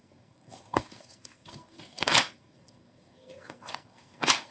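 Paper being handled: loose drawing sheets and a drawing book's pages rustling as they are moved and turned, in three short rustles about a second in, a little past two seconds and near the end.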